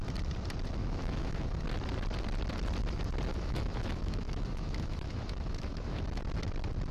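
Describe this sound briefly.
Motorcycle ride at speed on a wet road.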